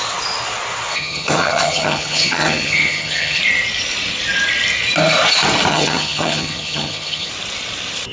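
Meatballs sizzling in hot olive oil in a pot, then a spatula scraping the pot and knocking against a plate as the browned meatballs are lifted out, in two bursts of clatter, about one and a half seconds in and again just past halfway.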